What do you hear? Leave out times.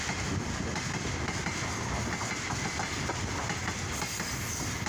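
Freight train wagons, open gondolas and tank cars, rolling past at close range: a loud, steady rumble and rattle of steel wheels on the rails, with a faint steady high ringing running through it.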